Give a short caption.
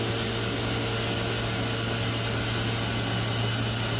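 NFE A97 walk-behind shot blaster running steadily as it blasts a bridge deck: a constant electric motor and blast-wheel hum over the hiss of abrasive shot striking the surface.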